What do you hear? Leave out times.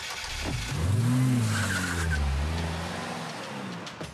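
Car engine starting and revving.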